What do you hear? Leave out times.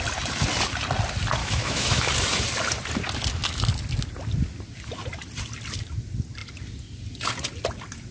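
Wet mud and shallow water squelching, trickling and sloshing as hands and bare feet dig through a muddy bed, with scattered irregular splashes.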